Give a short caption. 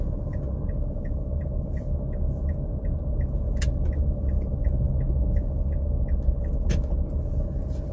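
Inside a car moving slowly at low engine speed: a steady low engine and road rumble.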